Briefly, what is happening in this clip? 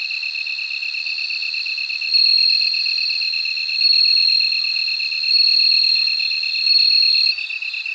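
Bell crickets singing.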